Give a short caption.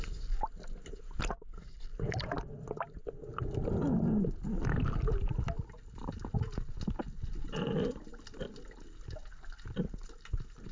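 Underwater sound picked up by a diver's camera: muffled water movement and bubbling with scattered clicks and knocks.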